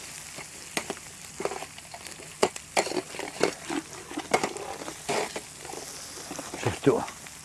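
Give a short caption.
Chopped onions and whole spices sizzling steadily in hot oil in a metal pot, with a metal ladle scraping and clinking irregularly against the pot as they are stirred.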